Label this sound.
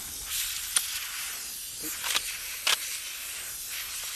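rifle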